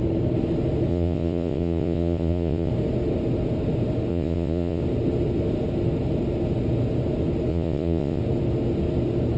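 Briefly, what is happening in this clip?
Boeing 747-400 jet engines running at idle on the ground, heard inside the cabin next to the wing: a steady drone with an even hum.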